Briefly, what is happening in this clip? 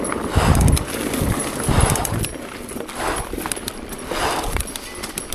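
Mountain bike riding fast down a rough, rocky dirt trail: an uneven run of knocks, rattles and low thumps as the bike jolts over rocks and roots, picked up by a camera mounted on the handlebars.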